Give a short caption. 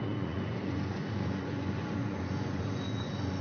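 Two GE diesel-electric freight locomotives, a CP ES44AC leading a UP AC45CCTE, working past with a steady engine drone and the rumble of the train on the rails.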